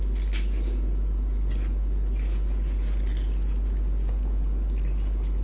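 Watermelon being bitten and chewed: a few faint, soft crunches and wet chewing sounds over a steady low hum.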